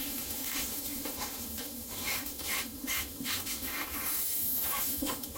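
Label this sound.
frying pan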